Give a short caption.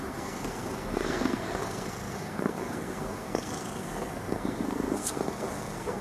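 Black domestic cat purring continuously while being stroked, a contented purr.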